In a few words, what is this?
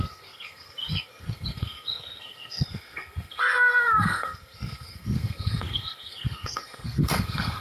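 crow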